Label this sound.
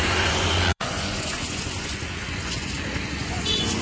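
motorbike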